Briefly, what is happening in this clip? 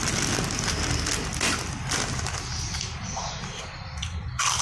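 Plastic bag crinkling and rustling as food is pulled out of it by hand.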